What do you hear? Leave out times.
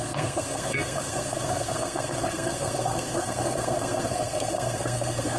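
Food simmering and bubbling in a frying pan, a steady hiss and bubble.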